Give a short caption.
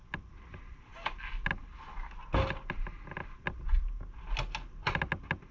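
Motorcycle engine idling with a few scattered clicks.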